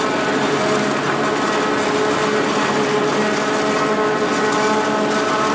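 John Deere self-propelled forage harvester cutting standing corn at close range, its engine and cutterhead running loud and steady with a constant droning tone over dense mechanical noise.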